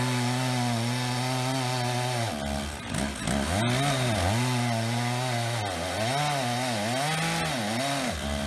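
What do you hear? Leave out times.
Stihl 066 and 088 chainsaws running at full throttle at either end of an 87-inch double-ended bar on an Alaskan mill, ripping along an oak log.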